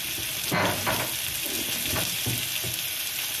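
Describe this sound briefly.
Kitchen handling sounds as groceries are put away: a few knocks and thuds of items being set down and the fridge door being shut.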